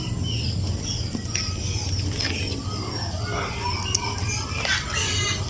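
Backyard ambience of chickens clucking and small birds chirping repeatedly, with a few sharp clicks near the end and a steady low hum underneath.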